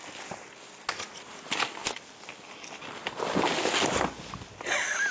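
Footsteps crunching through dry bracken, twigs and leaf litter, with sticks snapping, and a louder crash of brush about three and a half seconds in as the walker slips while crossing a log. Near the end a brief wavering whistle sounds.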